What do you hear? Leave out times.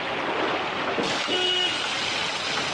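Pomfret fish deep-frying in a wide, shallow iron pan of oil: a steady sizzle.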